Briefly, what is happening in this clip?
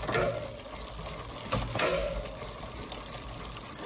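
Philodo H8 ebike's chain and rear derailleur running over a newly fitted 7-speed freewheel while the crank is turned by hand.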